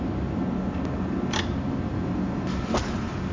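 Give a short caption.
Hand tools striking and working metal on a UTV snow track's mounting.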